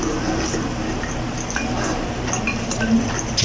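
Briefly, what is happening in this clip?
Mostly quiet room with a few soft mouth noises.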